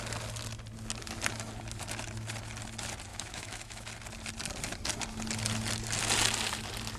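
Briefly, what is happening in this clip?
Plastic zip bag crinkling and rustling as it is handled, squeezed and kneaded by hand to mix casting powder with water.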